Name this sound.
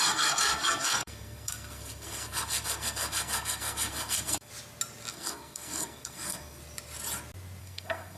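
angle grinder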